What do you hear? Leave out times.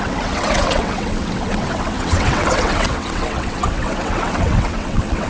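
Water rushing and splashing along the hull of a small sailing yacht under way.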